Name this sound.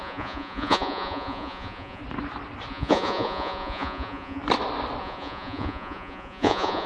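tennis racket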